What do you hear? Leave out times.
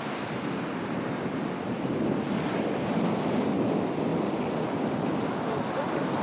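Surf breaking and washing up a sandy beach, a steady rushing.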